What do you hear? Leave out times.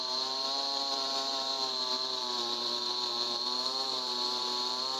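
Chainsaw running under load as it cuts into an elephant carcass.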